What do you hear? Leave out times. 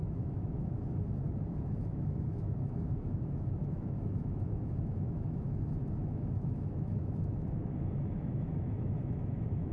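Steady low roar of an Airbus A350-900 in flight, heard inside the passenger cabin: its Rolls-Royce Trent XWB engines and the rush of air past the fuselage.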